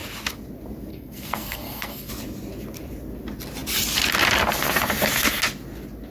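Paper pages of a thick bound book being turned: a few light ticks, then a louder rustle of pages flipping about three and a half seconds in, ending in a couple of sharp flicks.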